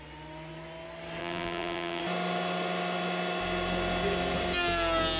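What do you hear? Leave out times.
Benchtop thickness planer running and cutting wooden strips as they are fed through.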